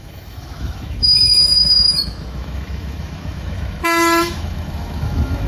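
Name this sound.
vehicle horn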